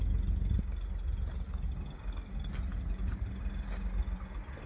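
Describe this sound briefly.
Toyota Land Cruiser FJ40's inline-six petrol engine idling with a steady low rumble, heard from beside the rear of the truck.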